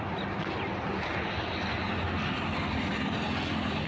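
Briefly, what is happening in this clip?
A motor vehicle engine running steadily.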